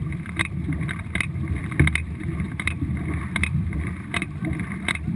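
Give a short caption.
Four-paddler racing canoe under way.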